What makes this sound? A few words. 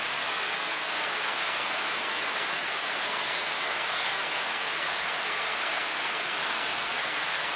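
ambient noise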